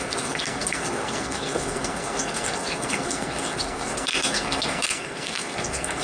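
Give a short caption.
Tap water running steadily onto a wooden cutting board, with sharp, irregular clicks and cracks as a swimming crab's shell and legs are cut and broken apart by hand with a metal tool.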